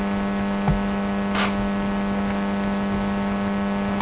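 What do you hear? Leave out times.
Steady electrical hum in the recording, one strong low tone with a ladder of evenly spaced overtones, unchanging throughout.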